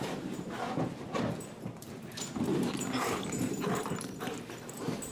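Standard poodle making a series of short, excited vocal noises while lunging and mouthing at a plastic water bottle held out to him.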